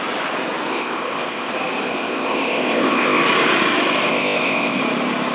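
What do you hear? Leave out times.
A motor vehicle passing at a distance.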